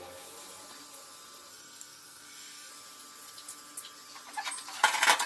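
A faint steady hiss, then a short burst of clatter and scraping about four and a half seconds in as a metal spatula and a steel kadai are handled on the stove.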